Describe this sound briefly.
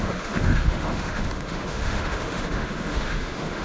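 Wind buffeting a handlebar camera's microphone as a mountain bike rolls along a dirt singletrack, over a steady rush of tyre and trail noise.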